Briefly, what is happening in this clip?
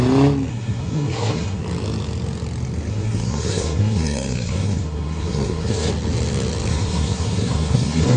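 Several demolition-derby compact cars' engines revving up and down together as they drive and ram, with sharp bangs of cars colliding here and there.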